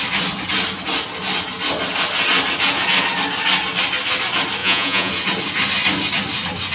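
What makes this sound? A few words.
scrubbing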